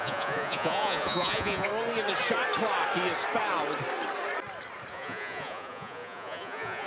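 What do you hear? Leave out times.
Basketball game sound in an arena: sneakers squeaking on the hardwood, the ball bouncing, and a noisy crowd.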